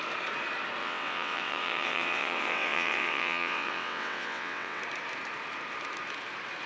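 Lionel O-gauge model freight train running past close by: the steady rattle and rush of its wheels on the track, with a thin steady hum, swelling to its loudest about three seconds in and easing off as the cars go by.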